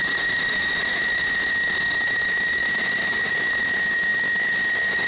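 F-16 Fighting Falcon's jet engine at taxi power: a steady, high-pitched whine holding one pitch over a broad rushing roar.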